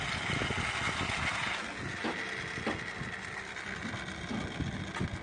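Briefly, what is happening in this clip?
Plastic toy car wheels rolling and scraping along a rough concrete ledge as it is pushed by hand.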